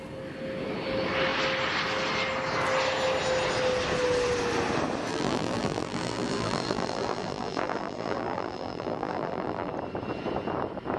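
Business jet's twin rear-mounted turbofan engines passing low overhead on landing approach. A rushing jet noise swells to its loudest about one and a half seconds in, with a steady whine that drops in pitch about four and a half seconds in as the jet passes, then carries on as a receding rush.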